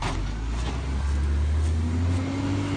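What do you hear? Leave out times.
Garbage truck's diesel engine idling.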